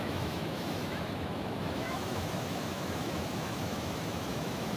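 Steady rush of whitewater rapids: a fast mountain river churning over boulders.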